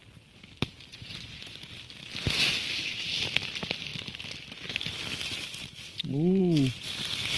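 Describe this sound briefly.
Footsteps and rustling through dry fallen leaves and twigs.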